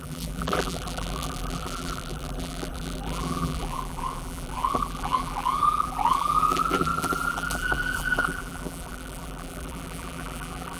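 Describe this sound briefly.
Car running at low speed as it manoeuvres, a steady low rumble.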